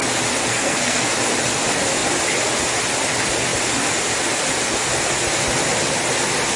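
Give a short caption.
Steady rush and splash of water pouring in a sheet from a stone-wall water feature into a plunge pool whose surface is churning.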